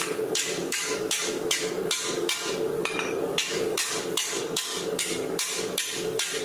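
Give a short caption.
Hand hammer striking a red-hot 3/16" x 1" steel flat bar on an anvil.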